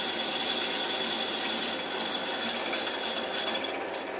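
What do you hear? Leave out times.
Raglan 5-inch metal lathe running steadily with its spindle and gear train whining.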